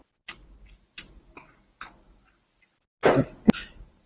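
Close-miked eating sounds: faint wet chewing ticks, then about three seconds in a loud crisp crunch as a bunch of fresh leafy greens is bitten into.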